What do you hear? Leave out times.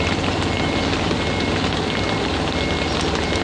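Steady rain falling on a wet road and roadside trees, with a low engine rumble underneath from a vehicle idling.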